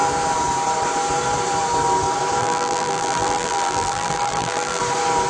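Portable band sawmill running under load, its engine and band blade cutting through a white oak cant with a steady whine.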